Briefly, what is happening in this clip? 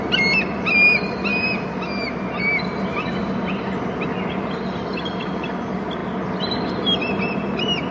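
A pair of bald eagles calling back and forth at the nest.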